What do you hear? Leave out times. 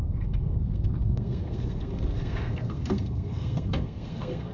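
Steady low rumble of wind and water around a small fishing boat, with scattered sharp knocks and clicks as a landing net pole and fishing gear are handled.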